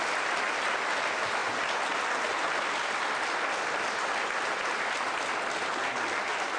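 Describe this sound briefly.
Concert audience applauding steadily, a dense even clapping that holds at the same level.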